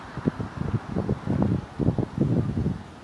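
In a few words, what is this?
wind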